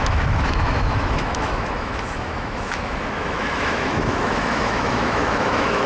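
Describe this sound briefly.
City road traffic: a steady noise of passing cars.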